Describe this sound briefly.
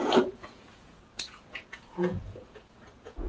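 Close-miked chewing of crisp food.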